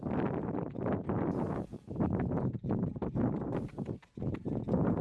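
A runner's footsteps on a dirt track in a steady rhythm, with loud breathing and rubbing close to the handheld phone's microphone.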